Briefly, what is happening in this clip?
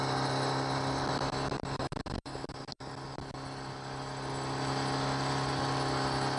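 A 1999 Honda 8 hp four-stroke kicker outboard running at a steady speed, pushing the boat, with water and wind noise.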